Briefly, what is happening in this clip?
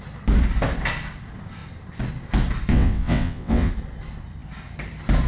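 Boxing gloves punching a double-end bag on elastic cords: about a dozen sharp hits, some single and some in quick combinations of two or three, with short pauses between.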